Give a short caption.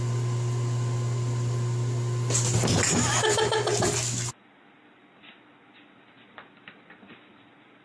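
A steady low hum.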